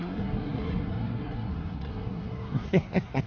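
Steady wind and surf noise on the microphone. About two and a half seconds in, a man gives four quick voiced sounds in a row, a short chuckle.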